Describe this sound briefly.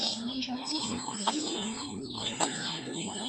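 Many birds chirping without pause, a dense run of short quick calls, over a steady low hum.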